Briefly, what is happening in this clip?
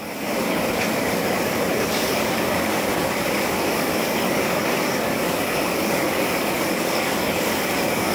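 High-intensity torch running steadily, its flame playing against a composite block, with a constant loud rush of burning gas.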